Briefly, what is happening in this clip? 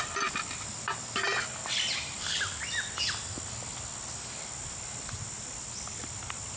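A wooden stirring stick and a metal camp pot with a wire bail handle giving scattered knocks, scrapes and clinks as stew is stirred and the pot is handled, with a few soft thumps late on. Under it runs a steady high-pitched insect drone.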